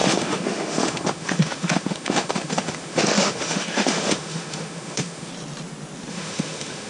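Crunching, scraping and light knocking of a snow-covered polyurethane-foam beehive roof being lifted off and set aside, baring the ventilated inner lid. The handling noises die away about four and a half seconds in, followed by one sharp click.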